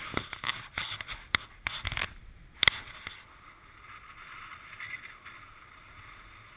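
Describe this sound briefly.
Skis scraping and clattering on groomed snow as the skier pushes off.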